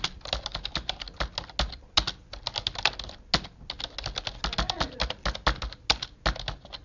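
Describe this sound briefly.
Typing on a computer keyboard.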